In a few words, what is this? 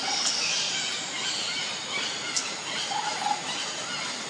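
animal calls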